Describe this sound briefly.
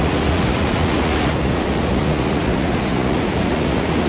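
Choppy ocean surf breaking and washing up the beach, with wind on the microphone, as a steady noise.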